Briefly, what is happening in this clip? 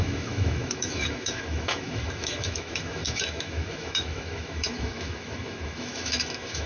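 Metal spoon scraping and clinking against a ceramic bowl while scooping rice and mussels, with many sharp separate clinks.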